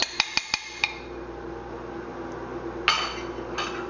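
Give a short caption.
Kitchenware clinks and scrapes as thick canned pumpkin puree is knocked and scraped out of a glass container into a skillet.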